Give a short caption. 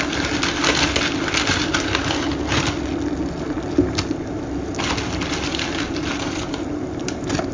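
Water heating and simmering in an electric multi cooker over a steady hum, with intermittent crinkling and clicks.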